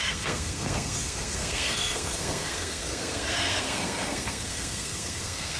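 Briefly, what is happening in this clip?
Steam locomotive hissing steam, with regular puffs of exhaust.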